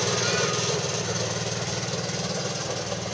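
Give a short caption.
Small utility vehicle's engine running with a fast, even chug as it drives off along a dirt track, fading as it moves away.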